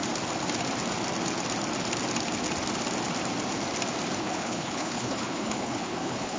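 Weeden Model 8 toy steam engine running fast, with a rapid, dense ticking from the spinning engine. About five seconds in, the ticking fades and a thin steady high tone is left.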